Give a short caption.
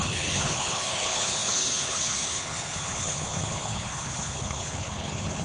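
Electric RC model airplane's motor and propeller whining in flight overhead. The high whine swells and fades as the plane passes.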